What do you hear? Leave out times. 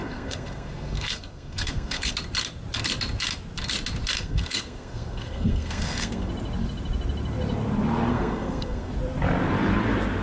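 Metal clicks and clatter from a shotgun being handled and worked during cleaning.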